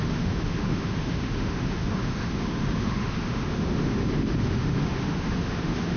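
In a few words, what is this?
thunderstorm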